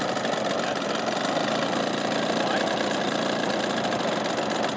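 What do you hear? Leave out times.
Engine of a large radio-controlled aerobatic plane running on the ground with its propeller spinning.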